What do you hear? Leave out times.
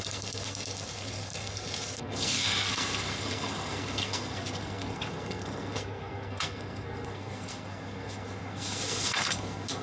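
Kitchen tap running in short spells.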